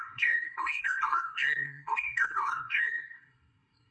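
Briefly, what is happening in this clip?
Straw-headed bulbul (cucak rowo) singing in three bursts of rapid, rising and falling notes, with short pauses between.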